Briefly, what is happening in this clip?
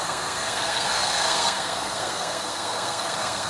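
Steady rushing hiss of water forced through a lever-operated valve that is being closed to throttle the flow from a Grundfos Hydro Multi-E booster set.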